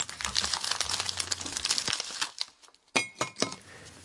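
Crinkling and crackling of packaging, dense and continuous for about two and a half seconds. After a short silence comes a brief rattle with a ringing tone.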